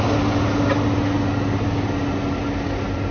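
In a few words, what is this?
truck engine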